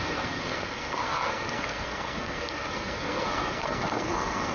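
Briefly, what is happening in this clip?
Bicycle rolling along a dirt trail: a steady rolling noise with scattered clicks and rattles from the bike.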